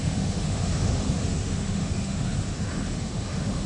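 Distant diesel freight locomotives pulling a cut of covered hopper cars, a steady low rumble. A few faint bird calls come in over it about halfway through.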